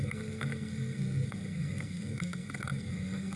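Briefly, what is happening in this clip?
Muffled underwater sound picked up by a GoPro in its waterproof housing on a deep-drop rig: a low hum that wavers up and down in pitch in slow swells, with scattered sharp clicks throughout.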